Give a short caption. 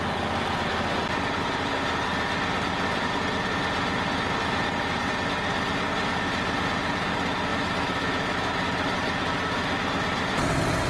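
Wood-Mizer LT35HD portable band sawmill running steadily, its Kohler gas engine under load as the band blade saws through a black walnut log.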